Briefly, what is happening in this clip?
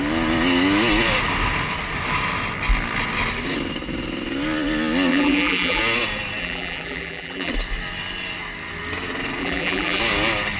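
Motocross dirt bike engine revving, its pitch rising and falling again and again as the rider opens and closes the throttle through the corners and straights of the track.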